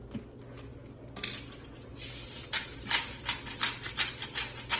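Hand-twisted salt grinder grinding coarse pink Himalayan salt: a run of short gritty crunching clicks, about three or four a second, starting about one and a half seconds in.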